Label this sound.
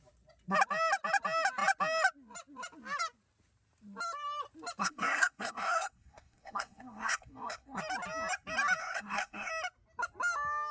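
goose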